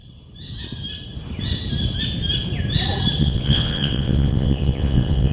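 A wetland ambience fades in. Birds chirp repeatedly in short calls over a steady high-pitched insect drone and a low rumble.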